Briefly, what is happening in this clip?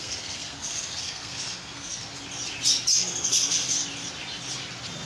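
A flock of budgerigars chattering and chirping: many short, high calls overlap without a break, and a few louder squawks stand out.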